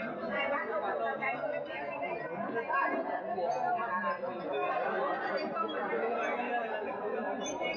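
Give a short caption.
Many people talking at once in a group: steady, overlapping chatter with no single voice standing out.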